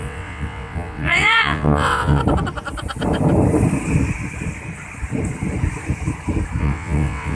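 Surf washing up a sandy beach, with wind rumbling on the microphone. About a second in, a person gives one loud, high call that rises and falls, followed by a short run of pulsed voice sounds.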